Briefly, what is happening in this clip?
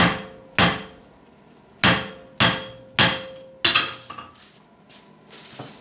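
Hand hammer forging red-hot steel on an anvil.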